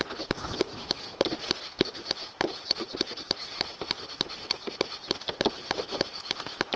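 A stylus tapping and ticking on a writing surface during handwriting: faint, irregular clicks, several a second.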